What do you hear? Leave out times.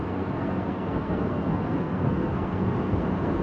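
KTM Duke 390 motorcycle's single-cylinder engine running steadily while riding, mixed with wind and road noise.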